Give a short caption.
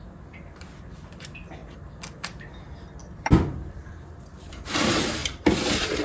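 Pastry brush dabbing and brushing over raw pumpkin chunks on a baking-paper-lined tray: small clicks and scratches.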